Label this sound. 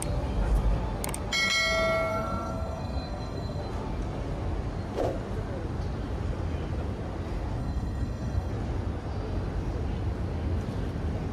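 bell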